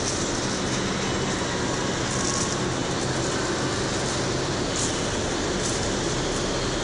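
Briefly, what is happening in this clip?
Overhead bridge crane running while hoisting a heavy steam turbine casing: a loud, steady mechanical drone with a few light metallic clicks.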